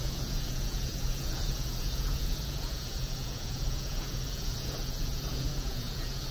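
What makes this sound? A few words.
insects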